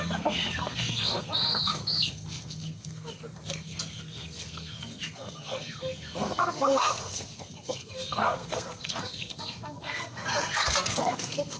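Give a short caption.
A flock of Siamese chickens clucking as they crowd and peck at feed.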